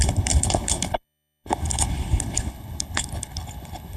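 Wood fire crackling, with scattered sharp pops. The sound cuts out completely for about half a second just after a second in.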